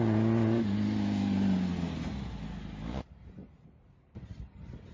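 A Volkswagen Beetle off-road race car's engine running loudly, its revs falling away over the first couple of seconds. The sound cuts off abruptly about three seconds in, followed by a much quieter stretch with scattered knocks and clatter.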